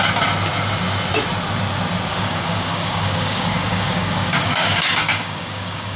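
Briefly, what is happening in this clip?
Scattered knocks and clinks of a wooden spoon and a plastic bowl against a stainless steel stockpot as fish pieces are added to boiling soup.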